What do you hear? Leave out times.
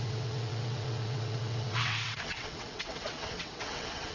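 A wet vacuum is running, its floor wand sucking up rinse water from tiled floor with an irregular slurping and gurgling over the steady motor.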